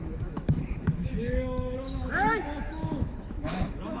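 A football kicked once, a sharp thud under a second in, followed by players shouting to each other.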